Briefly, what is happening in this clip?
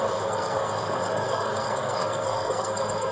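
Steady background hum of an engine or machinery, with a constant tone running through it and a fast, even pulsing high above.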